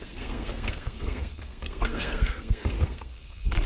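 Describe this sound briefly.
Mountain bike ridden fast over a dirt singletrack trail: steady rumble of the tyres and wind on the camera microphone, with irregular knocks and rattles as the bike hits bumps and rolls onto wooden trail features.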